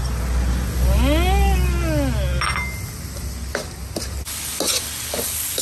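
A cat meows once, a long call rising and then falling in pitch. Then a spatula clinks against the wok several times as the stir-fry is stirred.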